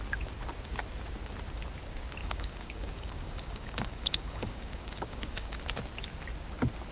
Utena, Lithuania, raindrops on swamp
cold and rain at the local swamp. water drops are falling on partly melted ice. unfortunatelly, I had no better mic to record than this smallest Instamic recording device